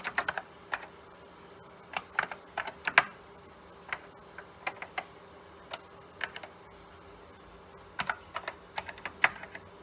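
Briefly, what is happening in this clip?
Typing on the Sanyo MBC-555's keyboard, which has linear key switches. Sharp key clicks come one at a time with uneven gaps.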